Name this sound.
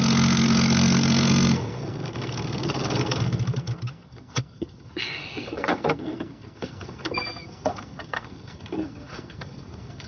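boat engine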